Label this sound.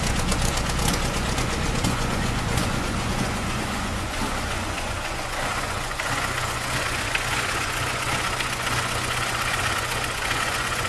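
car engine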